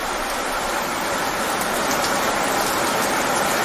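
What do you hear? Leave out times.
Rain falling fast on wet pavement.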